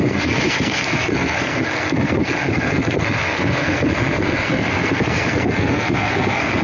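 Wind buffeting the microphone in uneven low gusts over a steady background hiss.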